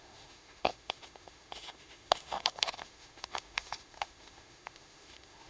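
A string of about a dozen sharp, irregular clicks and taps over some four seconds, set against a quiet background.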